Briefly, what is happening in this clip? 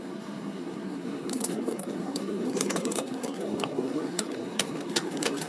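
Light metallic clinks and rattles, scattered irregularly, as a perforated steel mounting stay is handled and fitted against a motorcycle's frame and tandem step stay.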